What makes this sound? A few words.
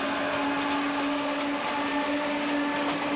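train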